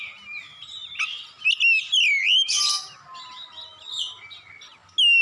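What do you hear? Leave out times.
Oriental magpie-robin singing.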